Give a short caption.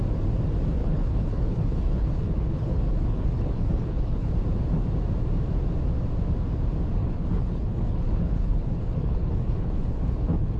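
Steady, deep roar inside the cabin of a Bentley Continental GT Speed at very high speed, wind and road noise over the W12 engine, as the car slows from about 320 km/h to about 200 km/h.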